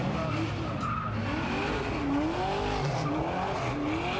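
A car engine revving hard, its pitch rising and falling again and again, over the continuous screech of tyres spinning and sliding on pavement as the car does a burnout.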